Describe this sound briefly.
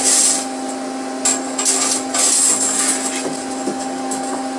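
Flux-core MIG welder welding the joint of a bandsaw blade.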